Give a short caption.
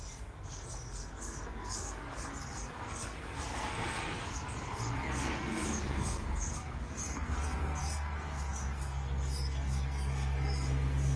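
Nestling birds in a porch nest cheeping, a rapid run of short high calls that goes on steadily.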